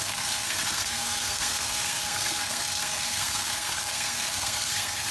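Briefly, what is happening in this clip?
Steady trickling of running water from a small garden pond, unbroken throughout, with a faint steady hum underneath.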